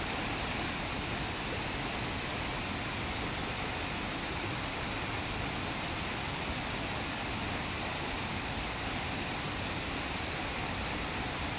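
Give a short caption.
Steady rush of water tumbling over small rocky cascades in a shallow stream.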